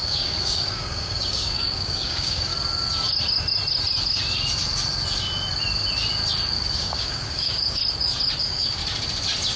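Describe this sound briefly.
Insects shrilling in a steady high-pitched drone.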